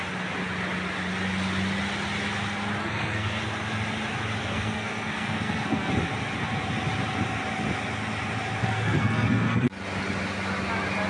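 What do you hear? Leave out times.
Motorboat engine running steadily under way.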